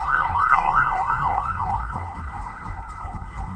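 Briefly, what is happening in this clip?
Ambulance siren in a fast yelp.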